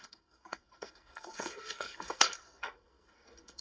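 A Targus Grid Essentials fabric laptop carrying case being handled and turned around on a desk: rustling and scraping of the padded fabric with scattered small clicks, busiest in the middle.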